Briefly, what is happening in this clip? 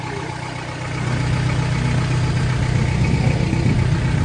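Hyundai Starex's 2.5-litre turbo-diesel engine idling steadily, heard close to the exhaust.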